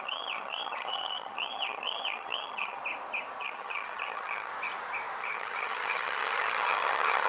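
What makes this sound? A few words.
bird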